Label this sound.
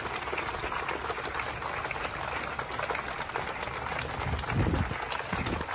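applause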